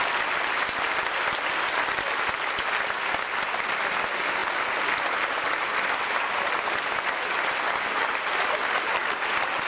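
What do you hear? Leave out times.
A theatre audience applauding: dense, continuous clapping that stays even throughout.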